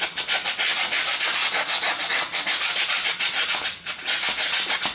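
220-grit sandpaper wrapped on a flat wooden block, rubbed back and forth in quick strokes against the cast-iron fuel pump mounting boss of an engine block. It is dressing the mating surface clean and flat for a new fuel pump gasket. There is a short pause about four seconds in, then the strokes go on.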